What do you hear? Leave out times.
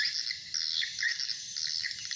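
Swiftlet lure call playing over rooftop horn speakers: a recorded track of swiftlet chirps and twitters meant to draw swiftlets to nest in the building. The chirping is rapid and unbroken, high-pitched and dense.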